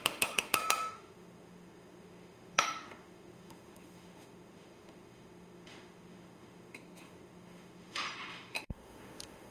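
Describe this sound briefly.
Metal kitchen utensils clinking against a glass mixing bowl.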